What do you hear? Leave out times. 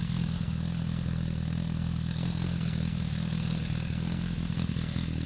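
Honda CBR1000RR Fireblade's inline-four engine idling steadily through an aftermarket Akrapovic exhaust, with an even, unchanging low note.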